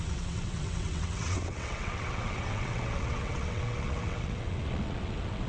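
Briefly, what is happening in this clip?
Chevrolet small-block 350 V8 running steadily at idle.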